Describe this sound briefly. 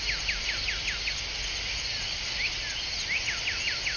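Nature soundscape: a steady high-pitched insect chorus.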